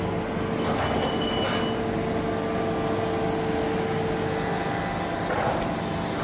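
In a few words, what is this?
CNC machine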